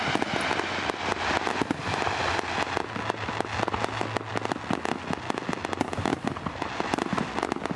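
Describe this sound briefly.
Aerial fireworks shells bursting in a dense, unbroken barrage, with many sharp reports and crackles overlapping and no pause between them.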